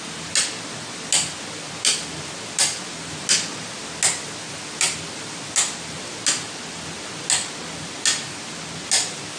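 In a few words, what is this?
relay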